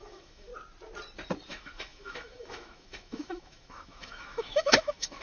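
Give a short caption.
Eating straight from plates without hands: irregular mouth noises and clicks as faces press into food on the plates.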